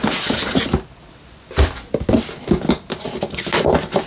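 Hands handling a cardboard box and its foam packaging insert: soft rustling and sliding, then a scatter of light knocks and taps.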